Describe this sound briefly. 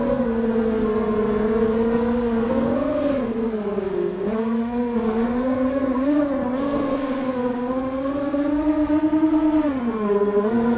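ZMR 250 FPV racing quadcopter's brushless motors and propellers whining up close on the onboard camera, the pitch constantly rising and falling as the throttle changes in flight.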